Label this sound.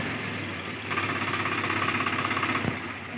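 tractor engine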